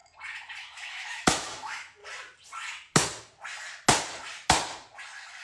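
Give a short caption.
Water running with a steady hiss, broken by four sharp smacks, as something is dunked and struck in the water.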